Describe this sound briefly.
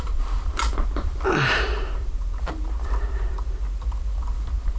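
Small screwdriver turning a tiny screw into a scale-model side trim panel: a few faint clicks and scrapes as the screw threads in, over a steady low hum.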